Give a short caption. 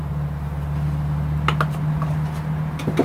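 Spoon stirring dry sugar and flour in a plastic mixing bowl, with a few light clicks of the spoon against the bowl.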